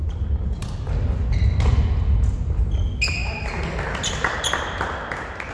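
Badminton hall sounds: scattered sharp racket-on-shuttlecock hits and short squeaks of shoes on the wooden court floor, over a steady low rumble.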